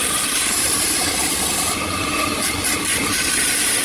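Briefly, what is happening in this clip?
Band saw running, its blade cutting through a thick pine board with a steady hissing rasp.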